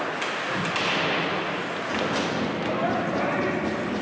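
Ice hockey play in an echoing rink: several sharp knocks of puck and sticks against the boards, over indistinct shouting voices.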